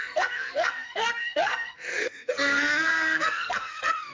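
A person laughing in quick, short bursts that rise in pitch, with a longer held voiced note about halfway through.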